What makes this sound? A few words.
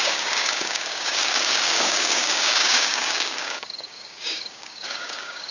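rustling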